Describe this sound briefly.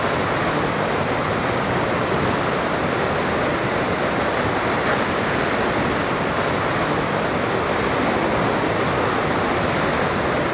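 Steady rushing of water, an even noise that holds the same level throughout.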